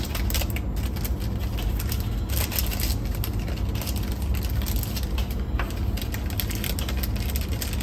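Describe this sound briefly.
Light clicking and rustling of hands rummaging among small parts while searching for replacement drive belts.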